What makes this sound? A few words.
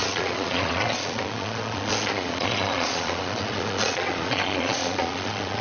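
packaging machine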